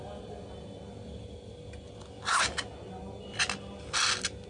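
A slime-filled balloon being snipped open with scissors and its slime squeezed out: three short, sharp, noisy sounds about two and a half, three and a half and four seconds in, the first the loudest, over a low steady hum.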